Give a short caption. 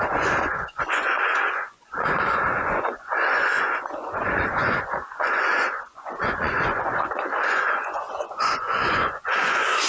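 A person breathing hard close to the microphone, in quick irregular puffs with sniffs.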